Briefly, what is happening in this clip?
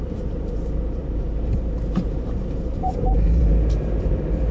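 Car driving slowly over a snowy, slushy road, heard from inside the cabin: a low engine and road rumble that swells and eases, with a steady hum and scattered clicks and crackles.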